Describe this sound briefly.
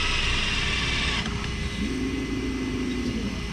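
Electric motors and gear trains of RC scale crawlers whining, the pitch rising and falling with throttle.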